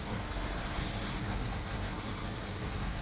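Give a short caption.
Tour boat under way: its motor running in a steady low hum, with a constant rush of water and wind noise.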